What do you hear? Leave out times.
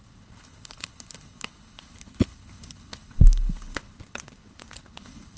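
Small smoking campfire faintly crackling, with scattered light ticks and pops.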